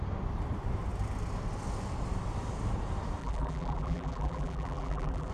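Steady road traffic noise from cars driving close alongside a moving bicycle, with wind buffeting the microphone.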